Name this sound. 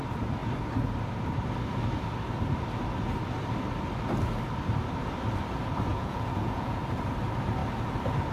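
car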